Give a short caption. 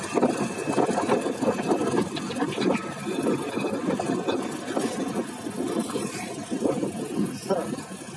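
Motorcycle riding along a road: its engine running under a steady, fluttering rush of wind on the microphone.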